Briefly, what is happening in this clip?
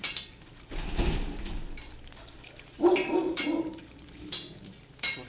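Battered corn dog deep-frying in hot oil in a pan: a steady sizzle with many sharp irregular pops and metallic clinks against the pan, and a few longer scraping bursts.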